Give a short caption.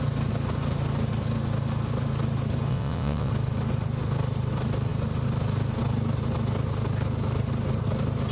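Motorcycle engine of a Philippine tricycle (motorcycle with sidecar) running steadily as it travels along the road, heard from the sidecar as a continuous even drone.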